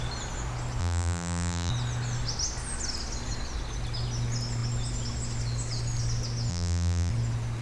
the river is small here, a car is passing nearby.
SD-702, Me-64, NOS.
10 January, 15:20